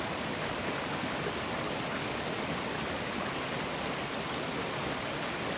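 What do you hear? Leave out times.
Small waterfall and the stream below it rushing over rocks, a steady, even wash of water noise.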